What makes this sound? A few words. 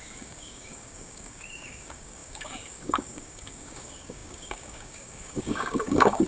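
rustling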